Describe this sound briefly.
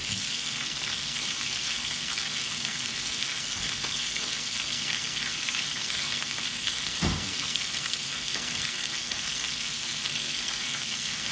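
Floured chicken drumsticks deep-frying in hot oil in a stainless steel pan: a steady sizzle with faint small crackles.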